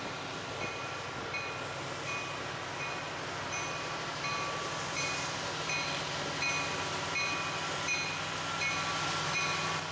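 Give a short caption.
A diesel freight locomotive approaches and passes close by, its engine growing steadily louder.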